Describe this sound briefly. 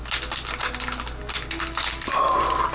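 Foil wrapper of a 2008 Upper Deck X baseball card pack crinkling and crackling in the fingers as it is torn open by hand.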